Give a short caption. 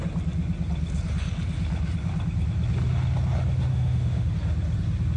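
Engine of a lifted 1990 Chevy half-ton Z71 pickup on 40-inch tires, running with a steady low drone as the truck crawls over rock.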